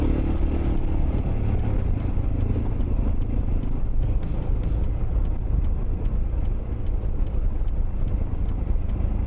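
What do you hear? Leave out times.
Mondial RX3i Evo motorcycle's single-cylinder engine running steadily while the bike rides over gravel, with scattered clicks of stones under the tyres.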